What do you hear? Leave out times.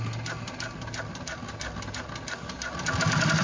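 JUKI LU-2810 walking-foot industrial lockstitch sewing machine stitching through a thick stack of denim layers, its needle strokes a rapid steady patter over a motor hum.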